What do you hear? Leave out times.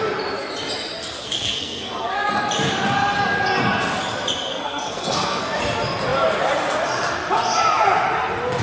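Basketball game sound in an echoing gymnasium: a ball dribbling on the hardwood, sneakers squeaking and players' and spectators' voices.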